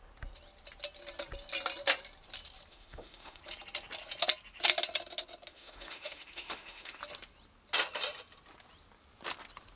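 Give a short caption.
Camp cooking utensils.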